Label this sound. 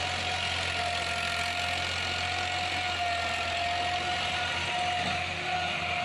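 tractor engine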